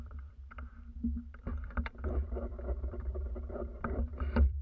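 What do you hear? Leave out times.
Low rumble of wind and handling noise on a GoPro's microphone during a walk.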